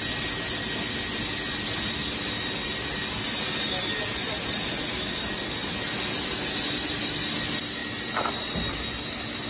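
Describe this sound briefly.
Automatic CNC cross-cut saw line for wood running steadily, a constant machine hum and hiss with a few steady whining tones, broken by a handful of short sharp clacks.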